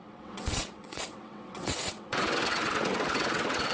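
TIG welding arc on a steel fender, welding up cracks in the sheet metal: a few short tack bursts, then from about two seconds in a steady hissing arc with a fast, even pulse.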